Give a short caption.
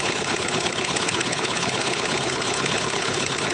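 Richpeace computerised embroidery machine stitching at speed, a fast, even clatter of the needle bar.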